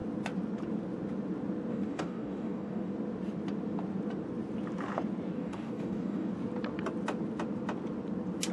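Scattered light clicks and taps of a screw, grommet and metal parts being worked into a television chassis by hand, irregular, with one sharper click near the end. A steady low hum runs underneath.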